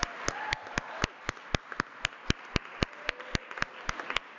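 Audience applauding. One loud, even clap about four times a second stands out over softer scattered clapping.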